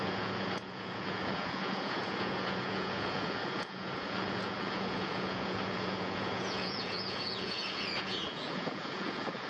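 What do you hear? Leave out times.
Heavy diesel truck engine, the crane truck's 12.7 L Detroit Diesel Series 60 six-cylinder, running steadily with a constant low hum under dense mechanical noise.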